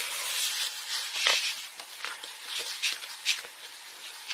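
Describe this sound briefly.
A small digging tool scraping and chipping at the plaster block of a dinosaur dig kit. The scratches are faint and come in short, irregular strokes.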